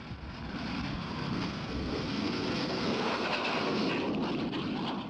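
Jindivik target drone's jet engine during its take-off run: a rushing jet noise that swells to its loudest about two and a half to three and a half seconds in and fades away near the end.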